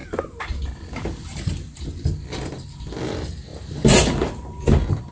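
Handling and movement rustle from a hand-held phone, then a sharp thump about three and a half seconds in and a smaller knock just under a second later: the person carrying the phone bumping into a door.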